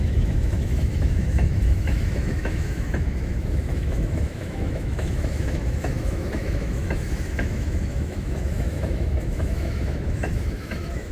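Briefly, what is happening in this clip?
Empty Union Pacific open-top coal cars rolling past on the rails: a steady low rumble with the wheels clicking over the rail joints.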